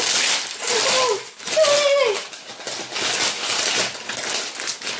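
Red gift-wrapping paper rustling and crinkling in short, irregular bursts as a present is torn open by hand.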